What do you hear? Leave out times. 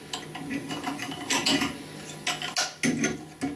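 Plastic fittings inside a Geberit concealed toilet cistern being handled and worked loose by hand: irregular clicks, knocks and rubbing of plastic on plastic.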